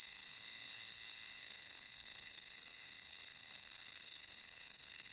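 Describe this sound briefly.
Rattlesnake shaking its tail rattle: a continuous high-pitched buzz that holds steady without a break.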